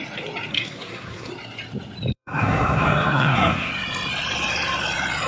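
Sonalika DI 35 tractor's diesel engine running steadily as it pulls a loaded trolley. The sound drops out for an instant about two seconds in, then returns louder and closer.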